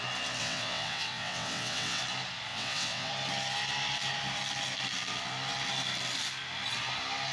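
Two-stroke brush cutter engine running fast while its blade cuts through weeds and grass, the pitch rising and falling as the throttle and load change, with a few sharp swishes as the blade strikes the growth.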